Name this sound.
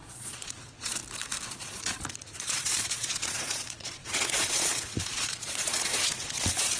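tissue paper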